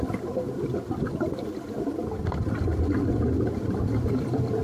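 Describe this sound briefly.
Scuba diver breathing through a regulator underwater: a faint hiss on each inhalation.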